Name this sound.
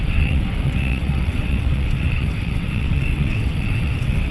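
frog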